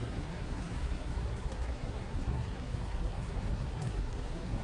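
Steady rain falling on wet pavement, with scattered drop ticks over a low steady rumble.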